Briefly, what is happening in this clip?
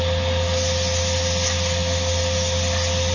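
WARSM-DP5000L computerised panel saw running in automatic mode on 18 mm particleboard, with its dust extraction: a loud, steady hum carrying a constant mid-pitched tone.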